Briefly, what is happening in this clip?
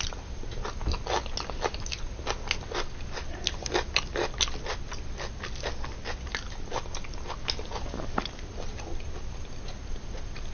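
Close-miked eating sounds of a person eating rice and curry by hand.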